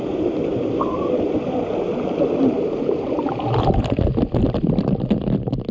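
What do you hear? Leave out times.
Waterfall water rushing and gurgling steadily, its sound sitting low and dense.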